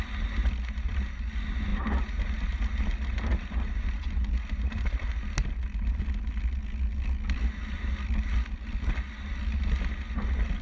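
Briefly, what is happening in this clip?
Wind buffeting a mountain bike rider's action-camera microphone during a fast singletrack descent, a constant heavy rumble, with the bike clattering and knocking over the rough trail throughout.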